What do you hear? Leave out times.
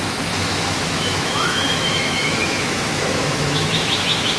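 Steady rushing, water-like noise.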